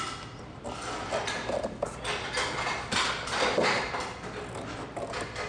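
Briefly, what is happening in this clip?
Scissors snipping through a thin cardboard cereal box, with irregular crunching cuts and the rustle of the box being handled.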